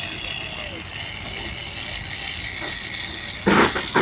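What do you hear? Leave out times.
Tiny solar-driven motor of a kit-built toy boat spinning its air propeller, a steady high whirring whine.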